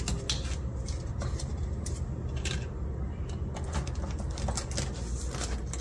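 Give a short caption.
Hands handling paper cards, cash and a ring binder on a tabletop: scattered light taps, clicks and rustles.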